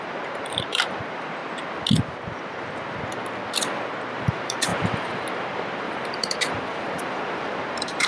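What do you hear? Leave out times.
Knife blade whittling a wooden stick.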